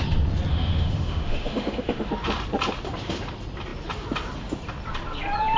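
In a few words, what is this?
farm animal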